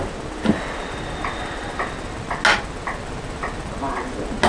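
Clicking from a homemade air-raid siren timer controller under test on 12 volts: short clicks about twice a second, with one much louder click a little past halfway.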